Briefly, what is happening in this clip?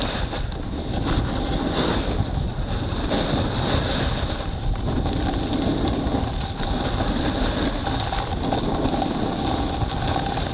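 Steady wind buffeting the microphone, a loud, low rumble.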